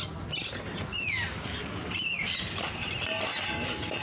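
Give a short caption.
Parrots calling with shrill, repeated squawks, several of them sliding down in pitch.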